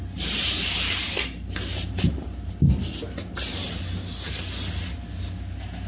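Sheet of calligraphy paper being slid across the desk by hand, a soft rubbing hiss in two strokes, with a light knock and then a sharper thump near the middle.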